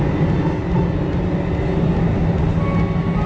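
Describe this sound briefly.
Hisatsu Orange Railway diesel railcar running with a steady low engine hum.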